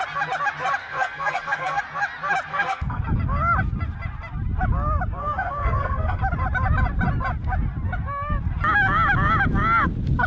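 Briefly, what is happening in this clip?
A flock of snow geese calling loudly and continuously, mixed with a hunter's mouth-blown goose call.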